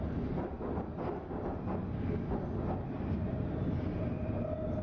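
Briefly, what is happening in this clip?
Inside a London Underground S Stock carriage running through a tunnel: a loud, steady rumble of wheels on rail.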